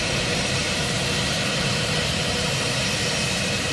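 Jet engines of an Airbus A320 airliner running at taxi power as it rolls slowly along the apron: a steady, loud rush with a faint, thin whine over it.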